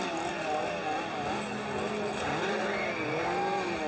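A loud motor sound revving up and down over and over, several overlapping rising-and-falling whines, over a steady low hum.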